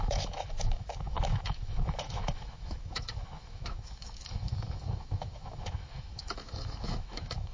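Footsteps on grass, about two a second, followed by scattered clicks and knocks as the car's rear hatch and a foam-lidded cooler are handled.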